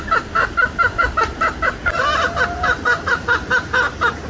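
A hen cackling: a quick run of short clucks at about five a second, with one longer rising call about two seconds in, stopping near the end.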